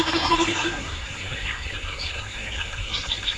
Windy morning on riverplain. Great Snipe, distant thrushes etc
Suure-Jaani vald, Viljandi maakond, Eesti, 1 May 2013